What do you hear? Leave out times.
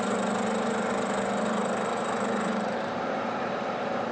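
Bridgeport milling machine running with a carbide end mill taking a light skim cut on the side of a crosshead: a steady motor and spindle hum with cutting noise.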